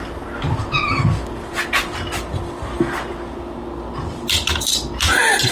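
Kittens pawing and climbing at a kitchen wall cabinet while hunting a bug: light taps and scrapes of claws on the cabinet door, mostly in the last couple of seconds, with a short faint cat chirp about a second in. Faint throughout.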